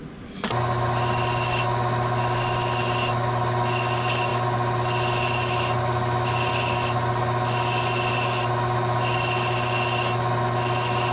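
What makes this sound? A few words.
lathe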